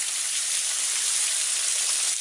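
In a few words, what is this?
waterfall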